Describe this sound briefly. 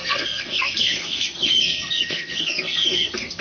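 A flock of young chickens cheeping without pause, many short high falling peeps overlapping one another.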